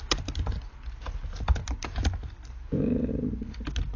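Typing on a computer keyboard: a quick, uneven run of key clicks, with a brief break about three seconds in.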